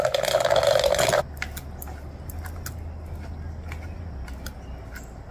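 Stainless-steel rotary food mill being cranked, its blade grinding and scraping guava pieces against the perforated plate to press out the pulp and hold back the seeds. This gritty grinding lasts about a second and a half, then gives way to a low hum with a few faint clicks.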